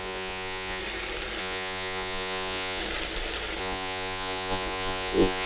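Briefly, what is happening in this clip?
Red onions and garlic sizzling in olive oil in a frying pan as canned sardines in tomato sauce are tipped in and stirred with a spatula.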